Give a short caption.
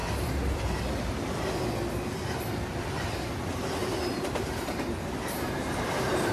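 Double-stack intermodal freight train's well cars rolling past at close range: a steady rumble of steel wheels on rail with a rhythmic clickety-clack as the wheels cross rail joints.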